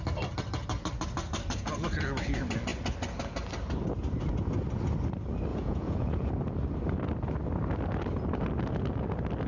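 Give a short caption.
Car driving along a city street, heard from inside the cabin: steady engine, tyre and wind noise.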